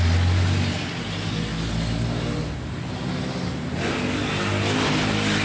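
Elba microwave oven running on a heating cycle: a steady hum from its high-voltage transformer and cooling fan, with a hiss building in the last couple of seconds. It runs and heats with a new capacitor fitted in place of the shorted one, the sign the repair has worked.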